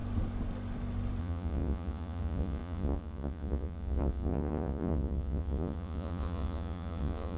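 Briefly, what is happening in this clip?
Motorcycle engine running steadily while riding.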